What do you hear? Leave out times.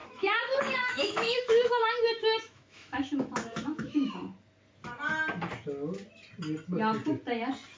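Kitchen clatter of cooking: a spatula working in a frying pan on the hob and dishes and utensils knocking, among people talking, some in high-pitched voices.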